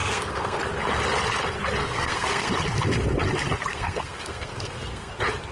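Water splashing and sloshing as a Weimaraner wades through shallow lake water, busy at first and fading over the last couple of seconds. A single sharp click comes near the end.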